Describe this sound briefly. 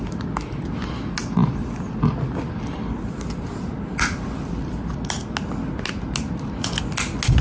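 Irregular sharp plastic clicks and ticks from a Honda key fob's plastic case as its halves are handled and pressed together, with a few short low knocks among them.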